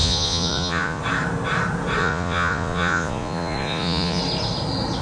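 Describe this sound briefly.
Harsh, caw-like calls. A brief whistle leads into a rasping call.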